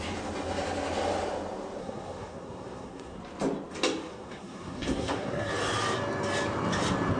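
Elevator inner car doors sliding with a rubbing scrape. About three seconds in come two sharp clicks from the door-open button, then a steadier, louder run with a faint whine as the door operator moves the doors again.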